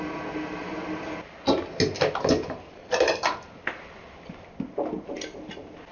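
A steady hum with several fixed pitches cuts off about a second in. Clinks and knocks of a stainless steel colander and a metal pot follow, as pieces of cooked meat are lifted from the one and laid into the other by hand: a louder cluster, then a quieter one.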